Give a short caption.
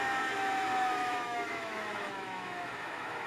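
Silvercrest SAS 7.2 A2 cordless handheld vacuum cleaner switched on.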